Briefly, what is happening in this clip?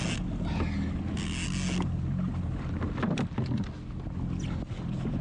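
Jet ski engine idling with a steady low hum.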